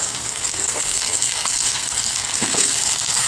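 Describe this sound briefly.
Eggs and sausages frying in a cast iron skillet over a small wood-burning stove.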